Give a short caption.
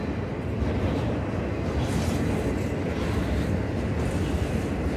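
Freight train of autorack cars rolling past close by: a steady, low rumble of steel wheels on rail and car bodies.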